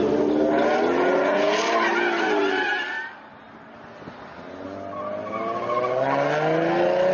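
A car drifting: its engine revving high while the tyres screech. The sound fades about two and a half seconds in, then builds again with a steadily rising engine note and stops suddenly near the end.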